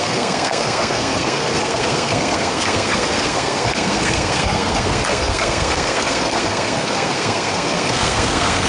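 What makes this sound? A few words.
river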